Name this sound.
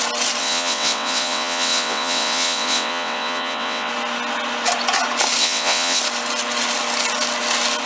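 microwave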